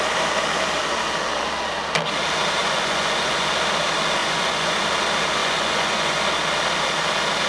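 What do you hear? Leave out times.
Hermle UWF800 milling machine running steadily.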